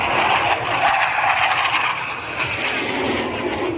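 Formation of BAE Hawk jet trainers flying past, their jet engine noise a steady rush that falls in pitch as they pass.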